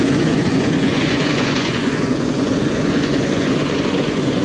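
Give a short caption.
Steam traction engine working, hauling a heavy-haulage load.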